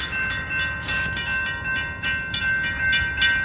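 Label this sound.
crossing bell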